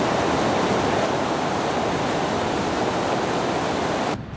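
Loud, steady rushing of fast-flowing water, like a mountain stream or waterfall. It cuts off suddenly about four seconds in, leaving a quieter hiss.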